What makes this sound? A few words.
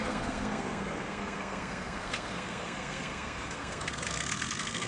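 engine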